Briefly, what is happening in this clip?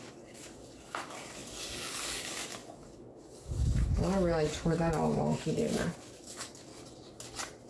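Old book paper rustling as it is handled and folded by hand.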